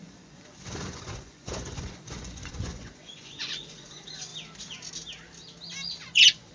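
Budgerigars: a flurry of wing flapping about half a second in as one flies up to a perch, then a run of short high chirps. The loudest sound is a single sharp chirp near the end.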